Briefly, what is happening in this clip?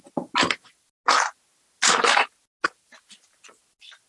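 Handling sounds of small craft items on a work table: a few short rustles and knocks.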